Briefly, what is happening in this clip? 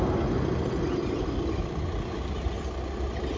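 1/14-scale radio-controlled Caterpillar D10T bulldozer running as it pushes a pile of dirt.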